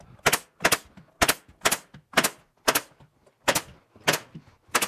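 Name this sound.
pneumatic stapler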